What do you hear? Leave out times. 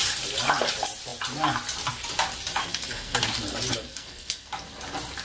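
Pork skin pieces frying in hot oil in a saucepan, sizzling steadily, with frequent sharp clicks and scrapes of metal tongs stirring and turning them in the pot.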